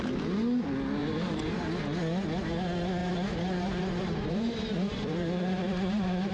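Motocross dirt bike engine heard from a camera mounted on the bike, its pitch climbing and dropping again and again as the rider works the throttle and shifts under racing load.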